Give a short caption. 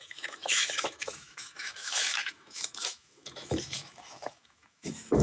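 Paper rustling and crackling as a sticker is peeled off a sticker-book sheet.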